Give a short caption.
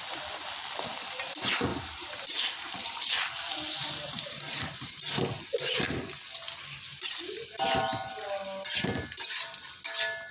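Bean sprouts and tofu sizzling in a hot wok with a steady hiss, while a metal spatula scrapes and knocks against the pan as they are stir-fried.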